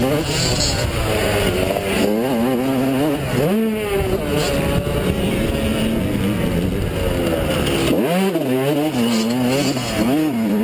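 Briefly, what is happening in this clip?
Yamaha YZ125's 125cc two-stroke single-cylinder engine revving hard while racing, its pitch climbing and dropping repeatedly with the throttle.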